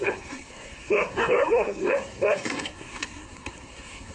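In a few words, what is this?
dog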